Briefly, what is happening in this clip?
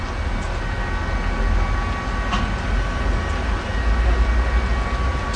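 Ganz articulated tram moving slowly along a depot track with a continuous low rumble.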